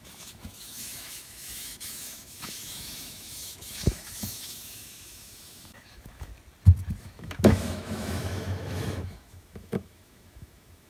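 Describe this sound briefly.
A steady motor hum with several held tones in a kitchen over a simmering stew pot.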